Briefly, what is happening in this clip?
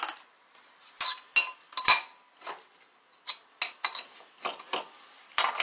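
Loose steel sockets and an extension clinking and rattling in the hands as they are fitted onto the axle nut at the wheel hub, in irregular sharp metallic clicks.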